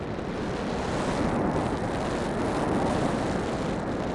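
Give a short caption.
Onboard sound of an RC model plane in flight: airflow rushing over the camera along with the plane's motor and propeller.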